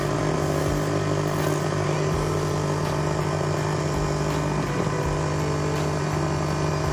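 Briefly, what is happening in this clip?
A motor running steadily with a constant hum.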